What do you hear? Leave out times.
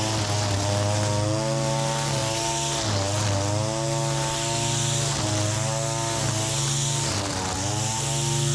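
Echo SRM-225 two-stroke string trimmer running at high throttle.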